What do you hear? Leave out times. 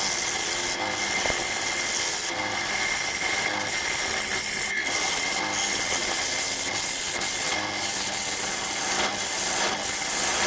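Bowl gouge cutting into a large jacaranda bowl spinning on a wood lathe: a rough, steady hiss of shavings being peeled off.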